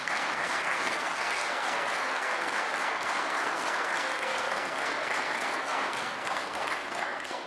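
A crowd of guests applauding: dense clapping that starts abruptly and tails off near the end.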